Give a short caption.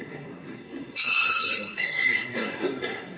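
A bird calling.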